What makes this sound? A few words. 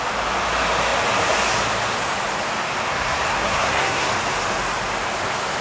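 traffic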